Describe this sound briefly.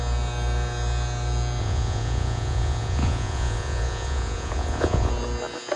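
Steady electrical hum from off-grid power equipment, with a stack of thin, steady high-pitched whine tones above it and a few faint clicks.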